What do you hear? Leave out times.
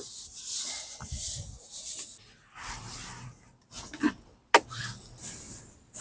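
Rustling and rubbing from things being handled, in short bursts.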